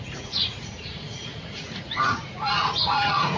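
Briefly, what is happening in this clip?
Flock of white domestic geese honking.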